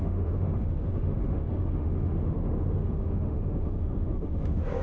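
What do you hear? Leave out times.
Steady engine and road rumble heard inside a moving car's cabin.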